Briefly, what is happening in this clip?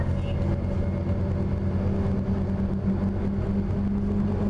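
Scania OmniCity bus's diesel engine and drivetrain heard from inside the saloon, a steady low rumble while the bus is under way.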